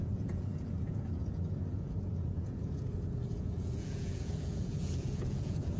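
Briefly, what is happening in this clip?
Car engine and road noise heard from inside the cabin while driving, the engine hum shifting up and down with speed.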